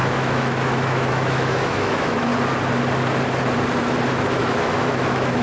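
Distant Class 37 diesel locomotive's English Electric V12 engine running as it approaches, a steady low hum under a constant rushing hiss.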